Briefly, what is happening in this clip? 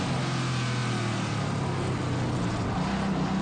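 Pure stock race car's engine heard from inside the cockpit, running under load on track, its note rising and falling several times as the throttle is opened and lifted.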